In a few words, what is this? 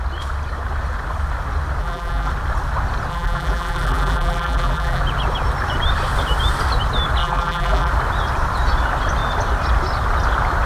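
river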